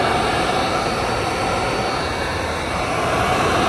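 Heat gun blowing hot air in a steady hiss, post-heating vinyl wrap laid over rivets.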